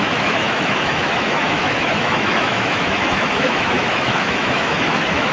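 Steady, even hiss with no change or break, strongest in the low and middle range.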